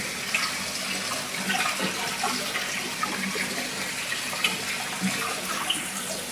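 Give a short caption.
Water running and splashing in a koi pond.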